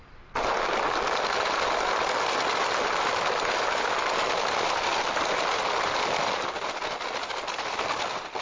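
Plastic wheels of a toy car-carrier truck rolling over dry fallen leaves and gravelly dirt: a steady noisy rustle that starts about half a second in and eases off near the end.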